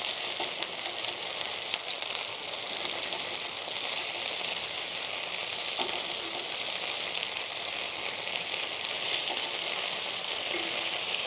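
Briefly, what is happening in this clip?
Marinated chicken pieces sizzling steadily in hot oil in a cast-iron skillet, grilling over low heat, with a few light clinks as tongs turn the pieces.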